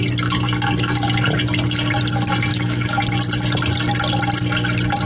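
Water splashing and dripping as a pump outlet fills an aquaponics grow tray, with many small irregular drips over a steady low hum. The tray is still filling and the bell siphon has not yet started.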